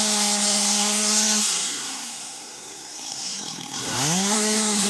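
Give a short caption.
Stihl MS 250 two-stroke chainsaw cutting through sengon wood. In the first part the engine is revved up and let back down several times in quick succession.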